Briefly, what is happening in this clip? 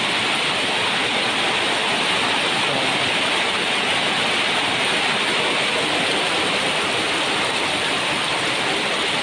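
Heavy downpour, a dense, steady hiss of rain pouring onto corrugated metal roofing and waterlogged ground, without let-up.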